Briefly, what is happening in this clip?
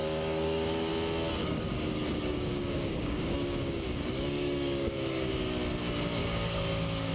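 Racing motorcycle engine at high revs, recorded from the bike itself with a steady rush of wind noise. Its pitch dips sharply a few times early on as the rider brakes and shifts down, runs high and fairly steady through a long leaning turn.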